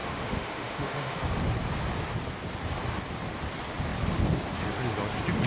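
Steady rain falling, with a low rumble beneath it.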